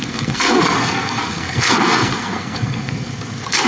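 A bamboo and wire fish trap being dunked and swished in shallow floodwater, splashing in three surges about a second and a half apart, with water running and sloshing between them.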